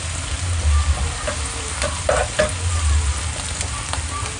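Minced garlic sizzling in a little oil in a pan while a metal spoon stirs it, scraping and clinking against the pan a few times, loudest a little over two seconds in.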